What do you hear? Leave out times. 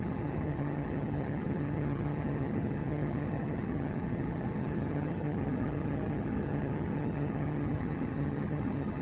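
Steady drone of a jet airliner's engines and rushing air, heard from inside the passenger cabin beside the wing in flight.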